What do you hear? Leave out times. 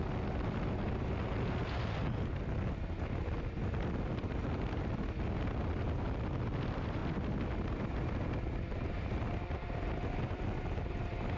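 Can-Am side-by-side off-road vehicle driving on a dirt track, its engine running steadily with the pitch drifting gently up and down. Heavy wind noise buffets the onboard microphone.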